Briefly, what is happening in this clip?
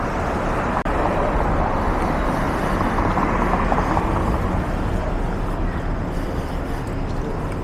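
City street traffic noise.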